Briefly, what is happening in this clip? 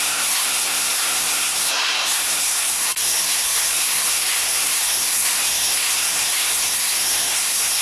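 Angle grinder with an abrasive cut-off disc cutting through a chrome-plated steel bar: a loud, steady whine with a grinding hiss.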